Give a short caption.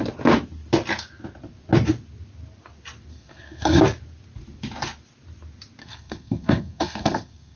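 Handling noise on a tabletop: a string of short knocks and rustles as an electrical cable and a pair of diagonal cutters are put down and a length of wire is handled.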